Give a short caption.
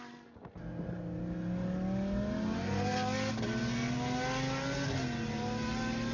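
Car engine accelerating hard, heard from inside a vehicle's cabin.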